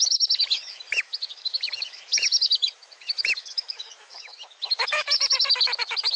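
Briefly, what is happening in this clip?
A flock of whistling ducks (belibis) calling.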